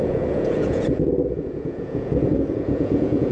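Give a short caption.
Kawasaki Ninja 250 with an aftermarket exhaust running under way, heard through the action camera's own microphone.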